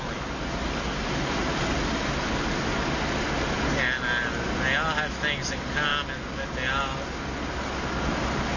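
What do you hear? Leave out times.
Steady road and engine noise from inside a moving vehicle's cabin.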